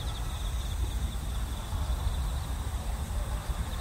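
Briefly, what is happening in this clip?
Outdoor rural ambience.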